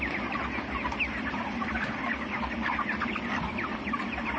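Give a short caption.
A large flock of month-old broiler chickens crowded in a shed, a continuous din of many overlapping short clucks and cheeps with no single bird standing out.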